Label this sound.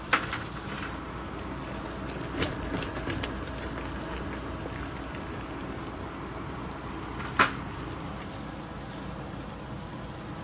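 kitchen tongs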